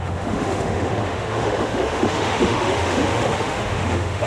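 A school of pink salmon splashing at the water's surface close in: a dense, continuous patter of many small splashes.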